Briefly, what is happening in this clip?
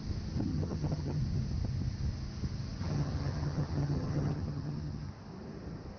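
Wind buffeting the microphone over the steady drone of a moving tour boat's engine and the rush of water along its hull.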